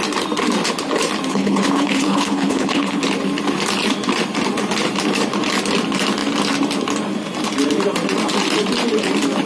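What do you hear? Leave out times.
A plastic packet of dog chew sticks being twisted and torn at by hand: continuous crinkling and crackling of plastic made of many rapid small clicks. The packet is hard to open.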